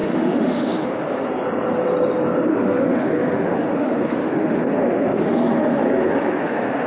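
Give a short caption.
Distant jet noise from a climbing Embraer regional jet.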